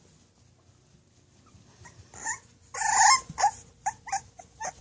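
Four-week-old puppy vocalising while playing with a stuffed toy. A louder drawn-out cry comes about two and a half seconds in, then a run of about seven short, high yips.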